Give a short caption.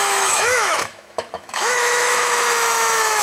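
Bosch cordless drill with a 5 mm hard-ceramic bit drilling through ceramic floor tile in plain rotary mode, with no hammer action.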